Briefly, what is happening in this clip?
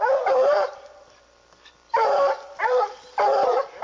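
Treeing Walker coonhounds baying at a treed mountain lion.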